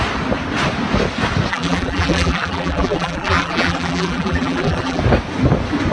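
Typhoon wind gusting hard against the microphone: a heavy, uneven rumble with irregular knocks and rattles.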